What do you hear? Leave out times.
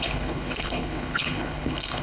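A person chewing and biting a samosa: its crisp fried pastry crunching in about six short, irregular bursts.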